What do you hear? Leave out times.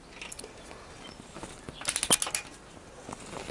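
Metal hand tools clinking and knocking on a tight engine mounting bolt: locking pliers come off and a socket and ratchet go on.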